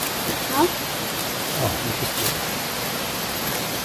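A steady outdoor hiss, even across the whole range, with two brief faint voice sounds about a second and two seconds in.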